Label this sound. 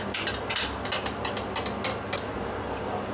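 spoon and pan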